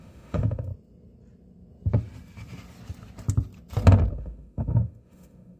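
A hand pushing into and squeezing oobleck, a cornstarch-and-water mix, in a plastic bowl in a steel sink. It makes a series of about six dull thunks and squelches spread over a few seconds.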